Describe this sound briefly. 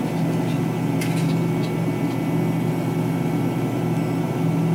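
A steady low hum runs throughout, with a few faint, sharp clicks scattered through it: small scissors snipping a slit in a ball python egg's leathery shell.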